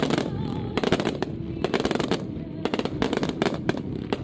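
Fireworks display going off in rapid volleys: a dense run of sharp cracks and pops from shells firing and bursting. It thins briefly about two and a half seconds in, then picks up again.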